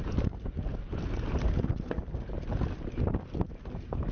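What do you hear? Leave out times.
Wind buffeting the microphone while a mountain bike rolls fast over a dirt singletrack, its tyres running on the dirt and the bike rattling and clacking over bumps many times.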